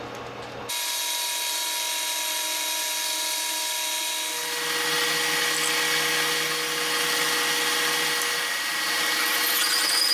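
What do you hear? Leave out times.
Metal lathe running.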